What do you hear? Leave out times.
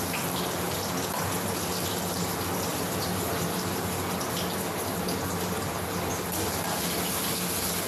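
Tomato rice sizzling in a pan on a gas stove, a steady hiss that starts just after the opening and slowly eases, with a few sharp clinks of a ladle against the pan as it is stirred.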